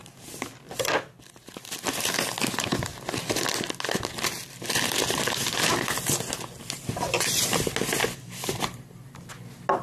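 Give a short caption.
Brown paper and clear packing tape on a parcel crinkling and tearing as it is pulled open, in irregular crackly spurts with a few short pauses.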